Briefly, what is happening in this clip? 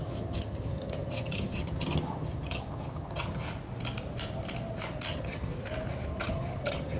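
Scissors snipping through a folded sheet of coloured paper, a long run of small quick cuts around a curved outline.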